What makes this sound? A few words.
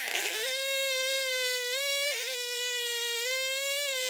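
chainsaw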